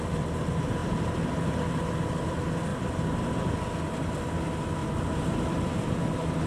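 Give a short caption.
Kubota DC105X combine harvester's diesel engine running steadily under load as it harvests rice, with the drone of its threshing and cutting machinery.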